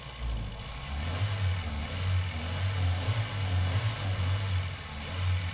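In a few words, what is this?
car engine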